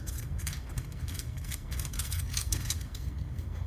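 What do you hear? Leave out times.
Small screwdriver turning a 10 mm screw into a Tamiya Mini 4WD AR chassis, with the plastic parts handled: a run of faint, quick clicks and ticks.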